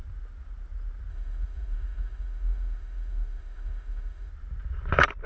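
Wind buffeting the microphone of a camera on a selfie stick as a low steady rumble while it swings through the air on a rope swing, with a quick cluster of three or four sharp knocks about five seconds in.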